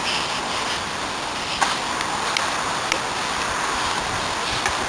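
Steady outdoor hiss of wind and open air, with four sharp clicks or taps spread through it. The loudest click comes about three seconds in.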